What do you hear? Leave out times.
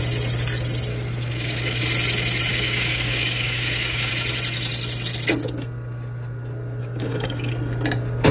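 Drill press running with a steady low hum while a twist drill bit cuts through fully heat-treated knife-blade steel, at a spot softened beforehand by friction heating.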